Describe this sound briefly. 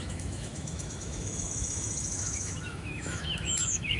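Small birds chirping and twittering in short, quick calls.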